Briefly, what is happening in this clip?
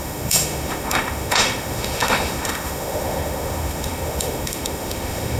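Small magnetic balls clicking faintly as they snap onto one another while being wrapped around a pencil: a few scattered sharp clicks.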